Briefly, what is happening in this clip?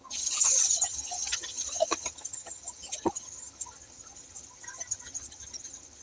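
Oil sizzling in a small iron pan over a wood fire.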